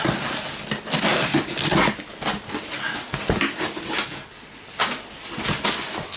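Packing tape being peeled and torn off the top of a cardboard box, then the cardboard flaps folded open and crumpled packing paper rustling, in irregular crackling bursts.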